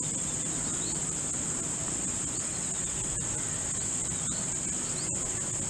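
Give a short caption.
Steady, unbroken high-pitched drone of a summer insect chorus, crickets or cicadas.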